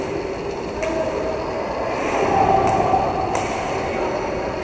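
Roller hockey in play: a steady rumble of skate wheels rolling on the rink floor, with a few sharp clicks of sticks striking the ball.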